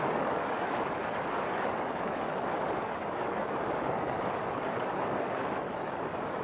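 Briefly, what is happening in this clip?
Steady wind buffeting the microphone over open water, mixed with the wash of choppy waves.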